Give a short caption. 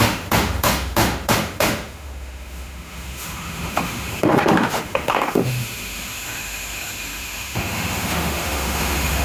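Thin sheet-metal side plate of a gas geyser's combustion chamber being knocked into place.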